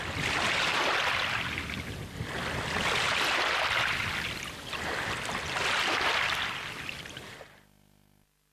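Water washing onto a sandy shore in three slow swells about two and a half seconds apart, each building up and falling away, then cutting off abruptly a little before the end.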